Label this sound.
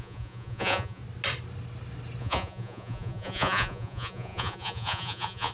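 clicks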